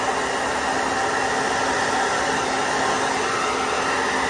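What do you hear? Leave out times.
Hair dryer on high fan with cool air, blowing wet acrylic paint outward into a bloom.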